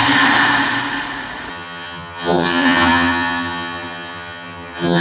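Inuk throat singer making loud, harsh breaths into a microphone, three of them about two and a half seconds apart, each starting suddenly and trailing off slowly. The middle breath carries a low voiced tone that falls in pitch.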